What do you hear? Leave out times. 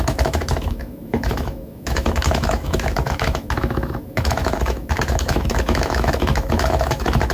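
Continuous fast typing on a Happy Hacking Keyboard Hybrid Type-S, whose silenced Topre switches have sliders and stabilisers lubed with Krytox 205g0. The keystrokes run in a dense stream, with brief pauses several times.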